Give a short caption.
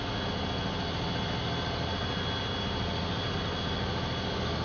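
Fendt 916 Favorit tractor's six-cylinder diesel engine running steadily under load while pulling a plough, heard from inside the cab, with a high whine over the engine note.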